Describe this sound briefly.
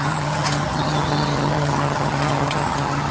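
Steady low hum of a running motor, with a few faint high chirps and a couple of light clicks.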